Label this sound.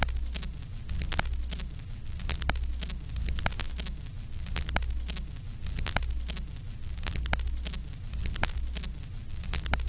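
static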